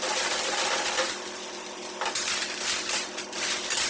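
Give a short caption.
Vegetables sizzling in a hot steel wok.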